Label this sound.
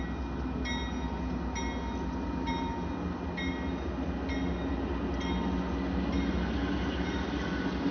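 crossing bell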